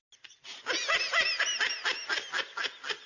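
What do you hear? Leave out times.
Giggling laughter in quick, rapid pulses.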